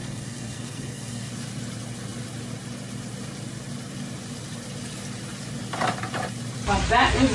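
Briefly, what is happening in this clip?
Oil sizzling steadily in an electric deep fryer as battered tilapia fries.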